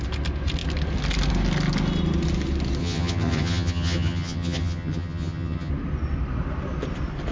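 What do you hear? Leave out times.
Plastic courier mailer and cellophane wrap crinkling as a boxed smart watch is unwrapped and handled, over a steady low rumble.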